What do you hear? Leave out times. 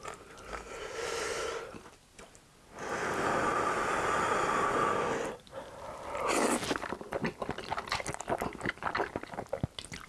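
Close-miked eating of carbonara Buldak instant noodles.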